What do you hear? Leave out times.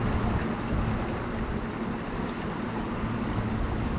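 Steady rushing of the Wenatchee River mixed with wind buffeting the microphone.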